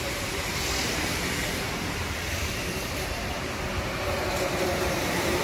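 Large coach bus's diesel engine idling, a steady low rumble, with passing road traffic behind it.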